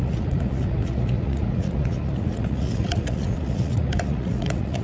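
White plastic spoon stirring soapy water gently in a clear plastic cup, with a few light clicks as the spoon touches the cup, over steady room noise.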